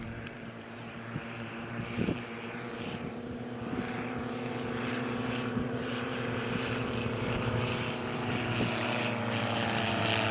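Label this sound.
propeller aircraft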